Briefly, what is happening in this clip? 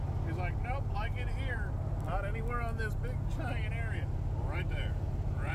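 Steady engine and road drone of a C3 Corvette cruising at highway speed, heard from inside the cabin.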